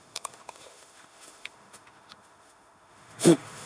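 Scattered small, crisp crunching clicks of someone chewing a bite of fresh raw apple, then one brief, loud voiced sound near the end.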